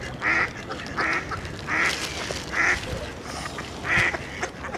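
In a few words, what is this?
duck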